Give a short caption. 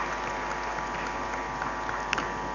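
Low, steady electrical hum.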